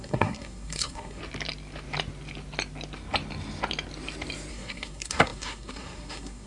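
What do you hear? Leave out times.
Close-miked chewing and biting of a toasted tortilla chicken fajita wrap and crisp shredded lettuce salad: dense crunching with many sharp crackles, over a faint steady low hum.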